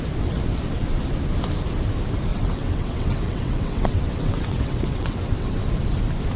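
Woodland ambience: a steady low rumble with faint high chirps repeating about once a second, and a single light tick about three and a half seconds in.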